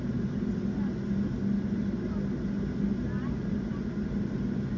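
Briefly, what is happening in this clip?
Steady low hum inside the cabin of a Boeing 757-200 taxiing after landing, its engines running at idle.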